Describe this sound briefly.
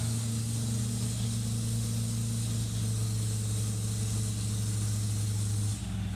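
Land Cruiser hardtop engine running steadily at a constant pitch.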